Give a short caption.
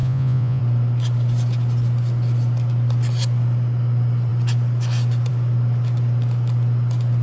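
Steady low electrical hum, with faint scattered light ticks.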